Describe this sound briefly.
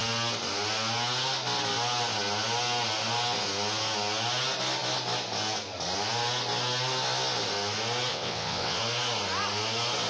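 A small engine running loud and revving up and down over and over.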